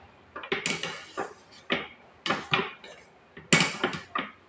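Metal skimmer scraping and clinking against an aluminium stockpot as cooked fish balls are scooped out, in about five short clattering bursts.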